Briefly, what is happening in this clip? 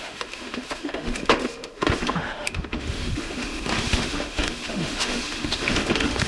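GT Avalanche mountain bike ridden over a rough dirt trail: tyres crunching over dirt and stones, with a dense run of clicks and rattles from the chain and frame.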